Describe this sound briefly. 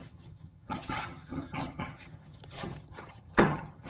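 Rag wiping and hands handling things close to the microphone under a truck: scattered rustles and small knocks.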